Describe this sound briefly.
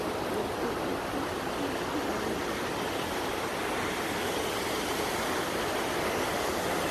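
Water rushing through the dam gate past a wrecked barge.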